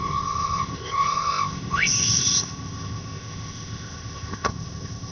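Baby macaque crying for its mother: two clear coos of about half a second each, then a call that sweeps sharply upward into a brief shrill shriek, the loudest sound. A steady high-pitched insect drone runs underneath.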